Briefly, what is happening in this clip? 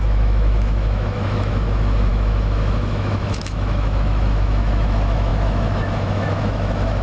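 Class 43 InterCity 125 (HST) diesel power car pulling into a station platform, its engine growing louder as it nears.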